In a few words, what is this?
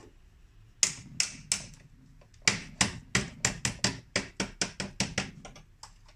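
power tool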